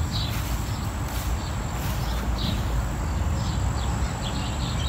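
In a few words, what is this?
chirping animal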